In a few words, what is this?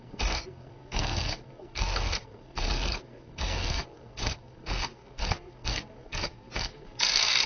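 tufting gun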